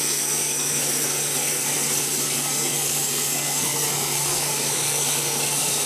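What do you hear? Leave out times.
Woodland Mills HM122 portable bandsaw mill with its 7 hp gas engine running steadily as the band blade cuts through a sycamore log.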